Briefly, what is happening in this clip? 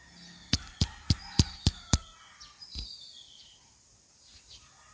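Sharp clicks from fingers handling a headset's small microphone and its cable.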